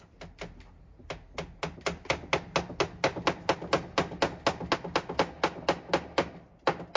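Hammer driving a 40 mm sprig nail into a sash window's wooden parting bead. The blows are sharp and repeated, spaced out at first and then about five a second, with a brief pause near the end before a few final taps.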